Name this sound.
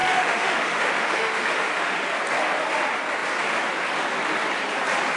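applause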